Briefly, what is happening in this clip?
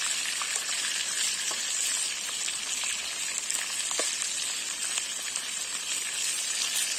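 Chicken wings frying in a pan of hot oil: a loud, steady sizzle with fine crackling.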